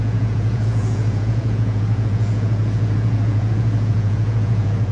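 Steady low mechanical hum, even in level throughout.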